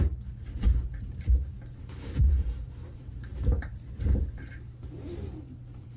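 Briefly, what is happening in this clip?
Irregular knocks and crunches as a large green iguana bites and chews carrot pieces on a wooden shelf, his jaws bumping the board; his mouth is deformed by metabolic bone disease, so he struggles with the last pieces. A low steady hum sits underneath.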